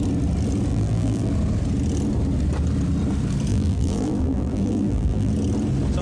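Several motorcycle engines running close by, a steady low drone that does not let up.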